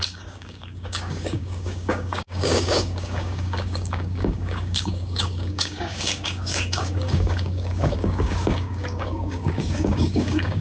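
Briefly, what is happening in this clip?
Close-miked eating sounds: biting meat off a chicken drumstick and wet chewing of curry and rice, with many small clicks and smacks. Fingers squish through rice and curry on the plate. A steady low hum runs underneath.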